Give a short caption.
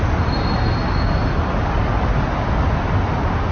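Steady, even rush of road and tyre noise from a moving car.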